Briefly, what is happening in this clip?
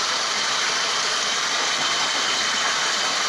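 Tap water running steadily into a bathtub.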